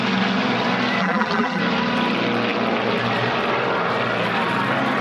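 Formation of four Fuji T-3 trainers flying past overhead, their propellers and piston engines making a steady droning drone.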